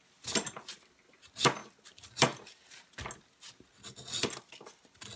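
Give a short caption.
Knife blade shaving strips from the side of a hardwood mallet head, stroke after stroke.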